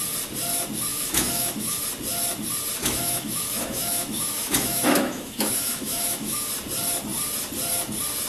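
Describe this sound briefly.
Desktop A4 UV flatbed printer printing on a TPU phone case, laying down only the colour layer.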